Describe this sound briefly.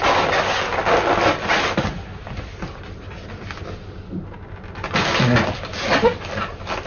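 Latex modelling balloons squeaking and rubbing against each other as a long balloon is twisted and wrapped onto a balloon figure.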